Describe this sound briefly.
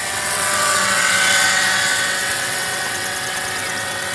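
Small brushless electric motor and propeller of a HobbyZone Champ RC plane in flight at full throttle: a steady, high buzzing whine.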